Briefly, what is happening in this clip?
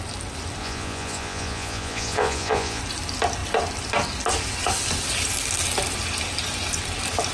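Cubed pork browning in hot oil in a pot, sizzling steadily.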